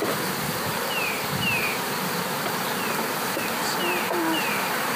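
Honeybees buzzing around an open hive, a faint steady hum, with a few light taps as a frame is handled. Short falling chirps repeat over it.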